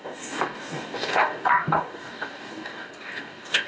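Paper sheets rubbing and sliding on a wooden tabletop while a pen is passed and set down: a run of short clicks and rustles in the first half, and another sharp click near the end.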